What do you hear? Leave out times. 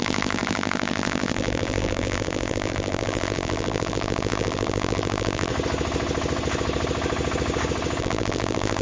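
Truck's diesel engine idling with a fast, even clatter.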